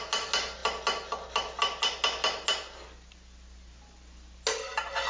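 Light metallic taps in quick succession, about five a second, with a short ring after each: a steel T-handle hex key tapping a snugged stop along an aluminium table saw fence to nudge it into position. The taps stop about two and a half seconds in, and a second short run comes near the end.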